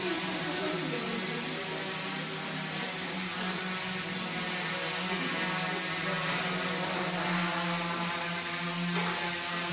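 Quadcopter's electric motors and propellers running steadily as it hovers, a loud whirring hum of many stacked tones with little change in pitch.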